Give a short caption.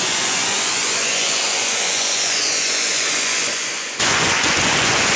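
Ground fountain fireworks spraying sparks with a loud, steady hissing rush.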